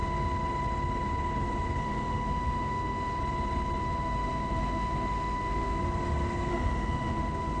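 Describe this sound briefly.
UH-60 Black Hawk helicopter heard from on board: a steady high whine made of several tones over a low rumble.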